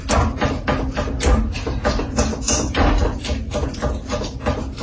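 A fork clicking and scraping against a frying pan while lightly mashing and stirring cooked fava beans: a quick, irregular run of taps, several a second, with a few louder knocks.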